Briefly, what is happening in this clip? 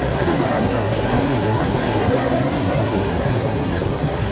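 Freight train cars (gondolas, tank cars and boxcars) rolling past at steady speed: the continuous rumble and clatter of steel wheels on the rails, holding the same level throughout.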